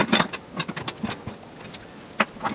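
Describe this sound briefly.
Steel bicycle spokes clicking and jingling against one another, the rim and the flange of an electric-bike hub motor as they are laced into a wheel: irregular metallic taps and clinks, a few with a short ring.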